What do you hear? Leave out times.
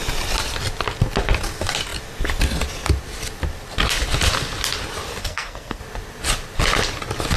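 Packaging being handled and torn open close to the microphone: crinkling plastic wrap and tearing, with many small crackles and clicks.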